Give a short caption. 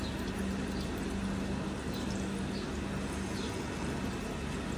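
Leftover automatic transmission fluid trickling and dripping out as the transmission oil pan is lowered off, over a steady low hum.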